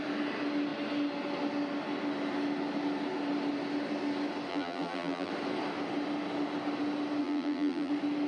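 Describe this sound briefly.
Jet engines of a Boeing 777 airliner running at taxi power as it moves off: a loud, steady drone of hiss with one constant low hum.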